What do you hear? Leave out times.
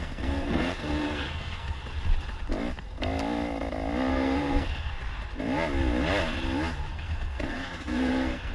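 Dirt bike engine revving up and down again and again as the rider works the throttle through the trail's turns, with heavy wind rumble on the helmet-mounted camera.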